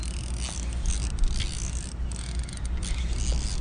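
Baitcasting reel being wound steadily against a hooked fish, a small redfish, under a steady low rumble.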